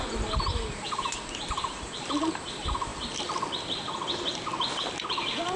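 Outdoor animal calls: short trilled chirps repeated in a steady rhythm about twice a second, with a few faint sharp clicks.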